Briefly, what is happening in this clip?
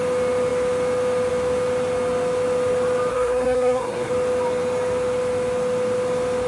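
Aerial ladder fire truck running, a loud steady mechanical drone with a constant whine held on one pitch.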